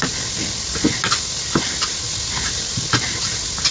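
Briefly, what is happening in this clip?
Knife cutting folded, floured noodle dough into thin strips and tapping down onto a plastic cutting board.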